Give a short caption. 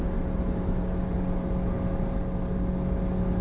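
A sports car driving fast on a motorway, heard from inside the cabin: steady tyre and wind noise under a droning engine hum.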